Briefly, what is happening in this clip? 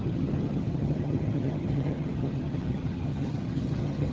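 Double-stack intermodal freight well cars rolling past close by: a steady, loud rumble of steel wheels on rail, with scattered clicks and knocks.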